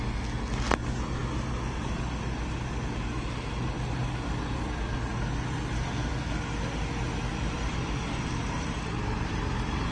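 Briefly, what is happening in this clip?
Engine of a large boat-yard forklift running steadily as it drives, with a couple of short sharp knocks.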